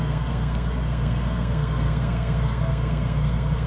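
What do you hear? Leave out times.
Kubota rice combine harvester's diesel engine running steadily while parked, driving the unloading auger that pours grain into sacks.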